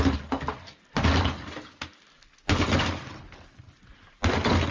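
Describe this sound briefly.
Hatchet chopping through a sheet of ice on a galvanized steel stock tank of water.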